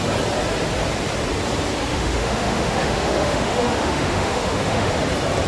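Steady rushing noise of falling water from an indoor waterfall, with faint voices of visitors in the background.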